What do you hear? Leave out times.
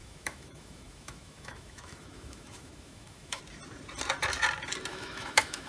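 Small clicks and plastic clatter from handling a thermal imaging multimeter's plastic case and circuit board while the camera module's ribbon cable is fitted.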